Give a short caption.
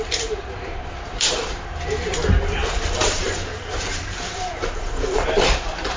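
Hands opening a cardboard trading-card box and its paper and foil contents: scattered sharp snaps and scrapes of cardboard with rustling in between.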